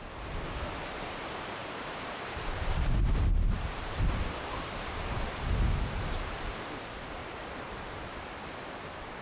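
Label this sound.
wind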